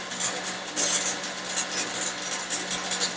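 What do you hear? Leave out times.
Stick-welding arc of a 3.2 mm E6013 electrode run at 130 amps from a Rehm Booster inverter: continuous crackling and sizzling with irregular sharp pops, laying a weld on rusty, dirty steel pipe. A steady low hum runs underneath.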